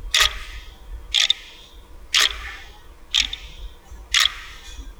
Sound effects > Objects / House appliances
Clock Ticking(echo)
Clock ticking with a slight echo. Recorded with Rode NT1a microphone.
Ticking, Tick, Clock